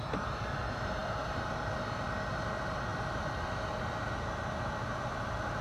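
Electric heat gun switched on a fraction of half a second in and running steadily: an even fan hiss with a faint steady whine, blowing hot air to shrink heat-shrink butt connectors onto wiring.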